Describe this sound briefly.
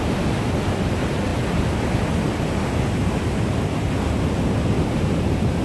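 Whitewater of a river cascading and rushing through a rocky gorge: a loud, steady rush of water with no breaks.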